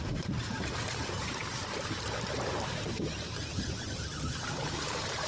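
Water splashing and trickling at the lake surface as a hooked bass is reeled in toward the boat, a little stronger near the end.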